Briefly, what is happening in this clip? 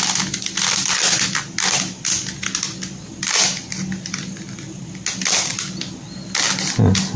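Bandaged 3x3 Rubik's cube being turned by hand.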